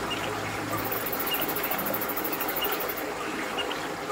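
Steady murky water noise through a camera held underwater, with faint short chirps about once a second and a rapid high buzzing pulse train in the middle for about two seconds.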